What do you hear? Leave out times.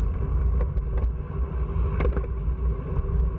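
Steady wind rumble on a handlebar-mounted GoPro's microphone while riding a road bike, with scattered short clicks and knocks from the bike over the road surface.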